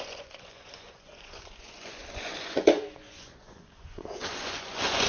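Plastic bubble-wrap packing crinkling and rustling as it is handled, with one sharp knock that rings briefly about two and a half seconds in and louder crinkling over the last second and a half.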